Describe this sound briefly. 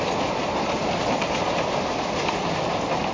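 A Skid fairground ride over 70 years old, running at speed: a steady, loud rumble with a dense rattle as its cars roll round the track.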